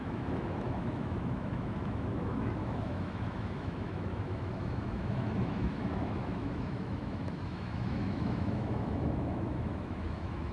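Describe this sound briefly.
Airbus A321-231 climbing out after takeoff, its twin IAE V2533 turbofan engines heard from afar as a steady low rumble.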